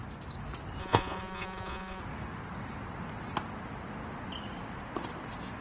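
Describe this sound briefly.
Tennis rally on a hard court.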